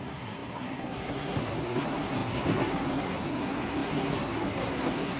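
Sea waves washing on the shore, a steady rushing noise with wind on the microphone.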